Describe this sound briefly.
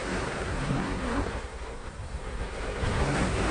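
Small waves lapping at a shoreline: a steady wash of water that swells and eases.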